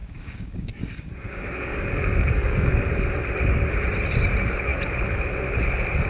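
Wind buffeting the microphone over the steady hum of a boat's outboard motor, the rumble swelling to its loudest near the end.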